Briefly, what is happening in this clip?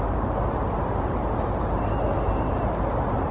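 Steady background hum of distant city traffic, even in level throughout.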